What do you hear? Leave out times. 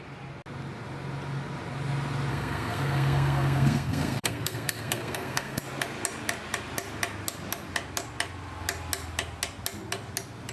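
Hammer tapping on steel.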